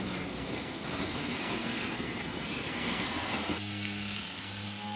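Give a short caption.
Water hose spraying down milking equipment: a loud, steady hiss.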